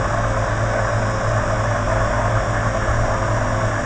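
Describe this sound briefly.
Steady low electrical or mechanical hum with hiss.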